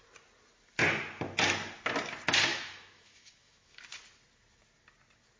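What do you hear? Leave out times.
Handling noise from gloved hands picking up and shifting a plastic charger and its cord.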